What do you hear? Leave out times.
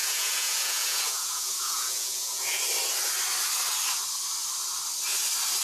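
Vacuum cleaner running.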